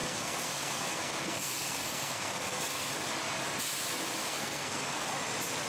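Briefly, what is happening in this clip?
Double-line PE bag making machine running: steady, loud machine noise with a faint hum.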